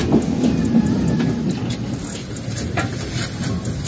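Steady low rumble of a moving passenger train heard from inside a sleeper compartment, with a few sharp knocks.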